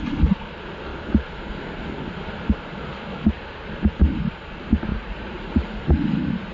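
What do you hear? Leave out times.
A steady rush of river rapids, muffled, under a raft running whitewater.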